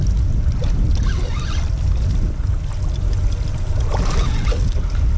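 Wind buffeting the microphone on a small boat at sea, a heavy steady low rumble, with a couple of light splashes of water against the hull.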